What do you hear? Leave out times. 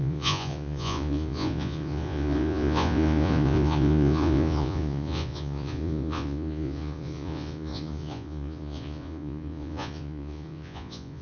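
Close-up mouth sounds of a person biting and chewing crunchy food.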